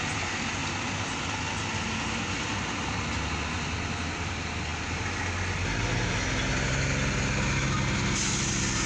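Diesel dump truck engines running as the trucks move slowly over rough quarry ground. A second truck's engine grows louder over the last few seconds, and a short hiss comes near the end.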